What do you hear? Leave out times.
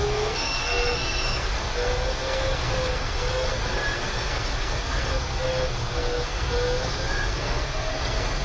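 Glider variometer in a DG505 cockpit beeping rapidly.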